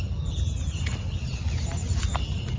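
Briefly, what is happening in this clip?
A constant high insect buzz over a low rumble, with about six sharp snips spread through as side shoots are cut from a shisham sapling.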